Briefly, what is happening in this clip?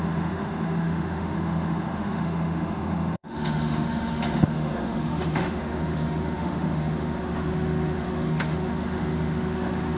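Diesel engine of heavy earth-moving machinery running steadily at low revs, with a regular low throb.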